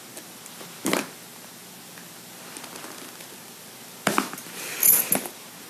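A small metal key scraping and picking at plastic tape on a cardboard box: one brief scrape about a second in, then a cluster of scrapes near the end with one sharp click, the loudest sound.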